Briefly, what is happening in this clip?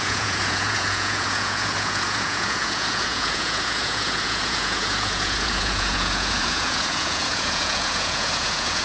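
Small waterfall splashing down rocks into a shallow stream: a steady rush of running water.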